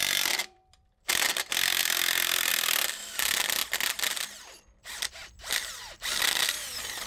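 Compact cordless impact wrench hammering on the nut of a homemade threaded-rod bushing press on a Dodge Ram axle, in runs: it stops for about half a second about half a second in, runs again for nearly two seconds, then goes in shorter bursts.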